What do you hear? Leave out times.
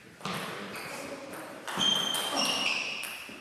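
Table tennis ball clicking off the bats and bouncing on the table during a serve and a short rally, a string of sharp ticks.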